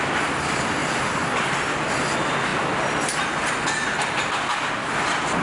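Steady mechanical din of a car assembly line, with a few short sharp clicks about two and a half to four and a half seconds in.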